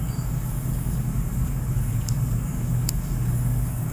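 Steady low background hum with no other activity, and one faint short click about three seconds in.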